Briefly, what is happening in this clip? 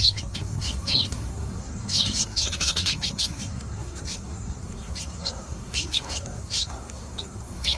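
A flock of house sparrows chirping, in irregular bursts of quick, overlapping chirps.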